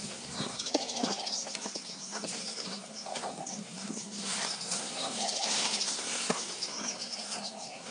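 Birds calling in forest: a low, wavering call repeated about every two seconds, with higher chirps over it. Insects give two short, fast-pulsing buzzes, about half a second in and again near the middle.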